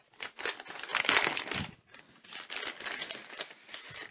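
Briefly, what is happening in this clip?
Shiny plastic surprise bag crinkling and tearing as it is ripped open and rummaged through, with paper sticker sheets and leaflets rustling as they are pulled out and shuffled.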